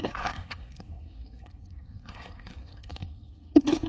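Hands splashing and sloshing in shallow muddy water while digging out snails from the mud: a splash right at the start, a smaller one midway, and the loudest splash near the end.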